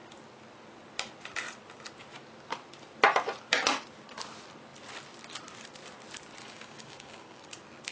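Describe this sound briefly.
Cellophane shrink-wrap being torn and crumpled off small cardboard card-pack boxes by hand.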